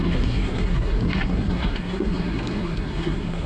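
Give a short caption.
Wind noise on a moving camera's microphone, a steady low buffeting, with scattered crunching clicks of loose gravel as it travels along a gravel road.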